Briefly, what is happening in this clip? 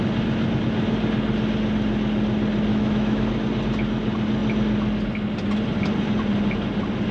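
Steady engine and road drone heard from inside a moving vehicle's cabin on a freeway.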